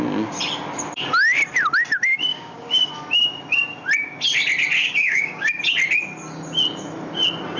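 Several caged songbirds calling: swooping whistled notes, a burst of busy chirping in the middle, then a run of short high notes repeated about three times a second.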